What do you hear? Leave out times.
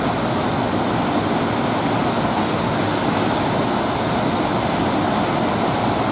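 Torrential rain falling steadily in a thunderstorm: an even, unbroken hiss.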